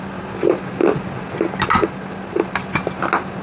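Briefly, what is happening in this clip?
Close-up crunching of fired terracotta clay-pot shards being bitten and chewed.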